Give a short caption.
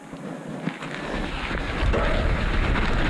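Wind rushing over the microphone and tyres running on loose dirt as a mountain bike descends a dirt jump trail, with frequent rattles and knocks from the bike over the bumps.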